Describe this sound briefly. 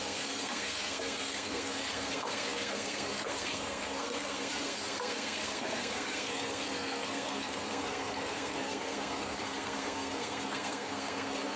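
Taro root (seppankizhangu) pieces sizzling in hot oil in a kadai while a spatula stirs and scrapes them. A few sharp knocks on the pan stand out above the steady frying hiss.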